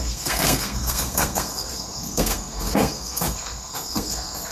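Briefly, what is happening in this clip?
Scattered knocks, taps and scratches of kittens' paws and claws on wooden pallet slats as two kittens clamber and paw at each other, coming irregularly with a few sharper knocks among the lighter taps.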